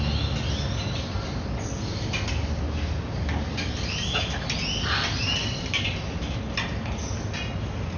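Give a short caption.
Birds calling.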